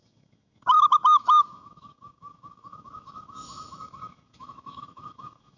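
Zebra dove (perkutut) singing: a loud group of four quick coos about half a second in, then a long run of softer, rapid rolling coos at the same pitch that fades out before the end.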